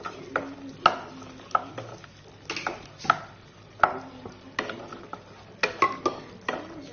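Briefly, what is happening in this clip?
Wooden spatula stirring thick chicken curry in a non-stick pan to mix in yogurt and chili powder: irregular knocks and scrapes of the spatula against the pan over a light sizzle.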